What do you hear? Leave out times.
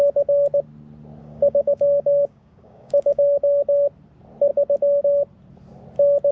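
Morse code from a QRP ham transceiver: a single pitched tone keyed in dots and dashes.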